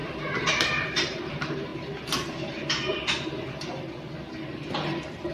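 Scattered light clicks and taps, irregularly spaced, from a steel tape measure and a pen being worked along a PVC ceiling panel while it is measured and marked.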